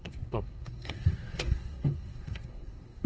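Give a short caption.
Scattered light clicks and taps, like keys on a keyboard.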